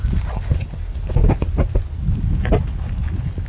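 Footsteps of a person and a dog walking on a dirt path strewn with dry leaves: soft scattered steps, with two sharper knocks about a second and a half apart.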